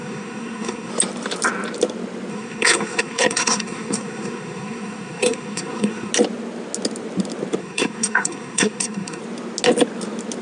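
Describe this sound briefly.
Irregular light clicks and taps of small tools and parts being handled while working on a cassette walkman, over a faint steady hum.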